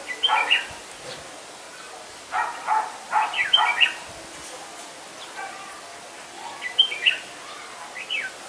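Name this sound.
bulbul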